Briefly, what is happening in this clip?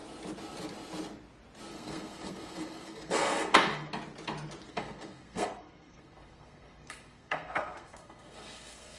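Canon Pixma iX6820 inkjet printer printing a photo: the print head whirs back and forth in repeated passes.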